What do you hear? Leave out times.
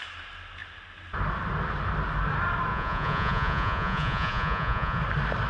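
Ice-rink game noise picked up by a helmet-mounted GoPro: a steady, loud rumble and hiss.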